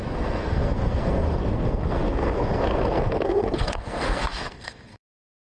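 Loud wind buffeting the microphone of a camera travelling at speed with a downhill skateboard, mixed with the rolling noise of skateboard wheels on asphalt. A few sharp clicks come a little past three and a half seconds in, and the sound cuts off suddenly about five seconds in.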